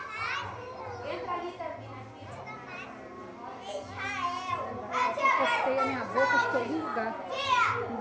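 A group of children's voices at once, calling out and shouting over each other during play, getting louder in the second half.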